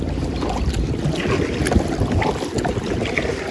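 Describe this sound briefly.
Kayak paddle strokes splashing in river water.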